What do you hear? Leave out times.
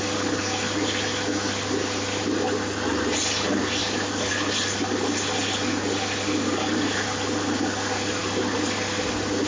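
Hyco push-button hand dryer running: a steady rush of warm air over a constant motor hum.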